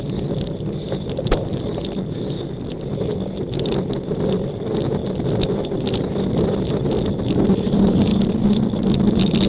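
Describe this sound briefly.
Wind rushing over the microphone of a camera on a moving road bicycle, with tyre and road noise.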